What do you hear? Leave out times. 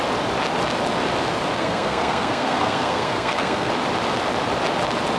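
Steady rushing noise, even and unchanging, with a few faint ticks.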